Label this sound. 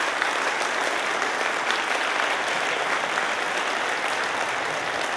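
audience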